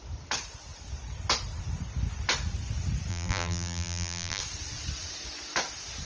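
Machete blows chopping into a tree trunk, seven sharp strikes about one a second, with a low rumble underneath.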